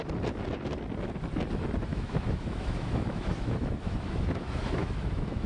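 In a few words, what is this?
wind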